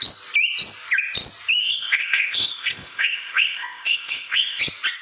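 Bali myna singing vigorously: a fast run of loud whistles and sharp chirps, several notes a second, many sweeping up or down in pitch, with harsh clicks between them.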